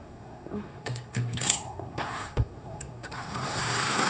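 Light clicks and knocks of handling, then a cordless drill starts to run about three and a half seconds in, building up as it drives a screw through a table leg bracket into the tabletop.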